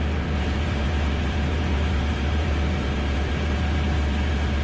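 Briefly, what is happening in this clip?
DynAero MCR01 ultralight's piston engine and propeller running steadily in cruise, heard inside the cockpit as a constant low drone with a few steady higher tones over it.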